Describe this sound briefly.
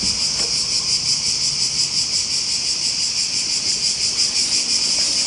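A steady, high-pitched chorus of insects, pulsing rapidly.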